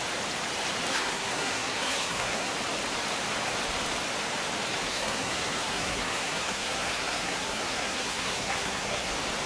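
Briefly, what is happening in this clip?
Steady rushing of a fast mountain river running over rapids and stones.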